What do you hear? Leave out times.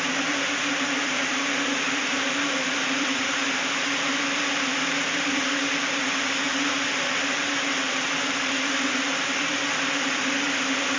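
Steady hum and hiss of ring spinning frames running in a mill, an even machine drone with a strong low hum that does not change.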